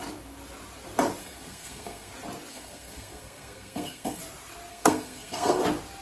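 A metal ladle scraping and knocking against an aluminium kadai while stirring a dry stir-fry of moringa greens. There are sharp clanks about a second in and again about five seconds in, the second the loudest, with shorter scrapes around them.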